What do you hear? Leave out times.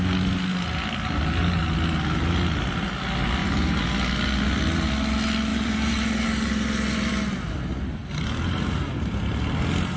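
Several airboats' engines and propellers running at once, loud and steady, their pitch rising and falling as the engines are revved up and eased off.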